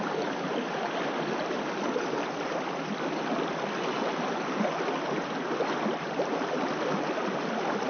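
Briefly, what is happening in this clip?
Creek water rushing steadily past the bank over broken, riffled current: an even, unbroken wash of water noise.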